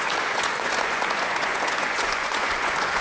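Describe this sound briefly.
Concert audience applauding: dense, steady clapping throughout.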